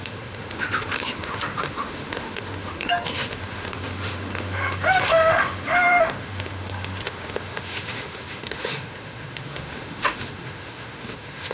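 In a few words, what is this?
rooster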